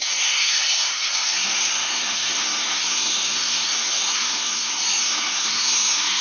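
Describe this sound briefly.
CNC plasma cutting torch.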